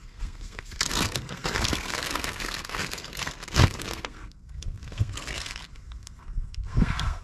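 Fillet knife cutting a striped bass on a plastic cutting board: a scraping, crunching run of strokes through scales and rib bones, followed by two sharp thumps as the fish is handled and turned on the board, one about three and a half seconds in and one near the end.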